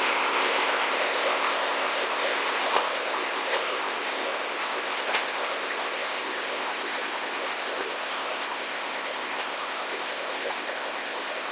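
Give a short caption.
Shallow rocky stream running steadily over stones. A few sharp clicks are scattered through it.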